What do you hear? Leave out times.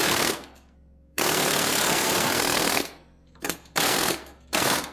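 Pneumatic air hammer rattling in bursts against a small LED off-road light, scarring its housing. There are six bursts.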